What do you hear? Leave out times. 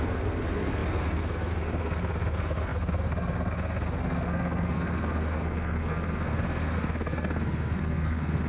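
UH-60M Black Hawk helicopter flying low over a field: loud, steady rotor and turbine noise with a deep hum that runs unbroken throughout.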